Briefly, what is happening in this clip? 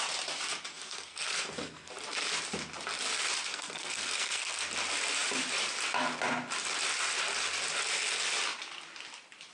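Plastic courier mailer crinkling and tearing as it is slit open with a utility knife and pulled off a cardboard box, with a few sharp knocks and scrapes among the rustling.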